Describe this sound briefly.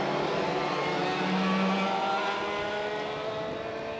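Several racing karts' two-stroke engines running on track, their pitch climbing repeatedly as they accelerate out of the corners.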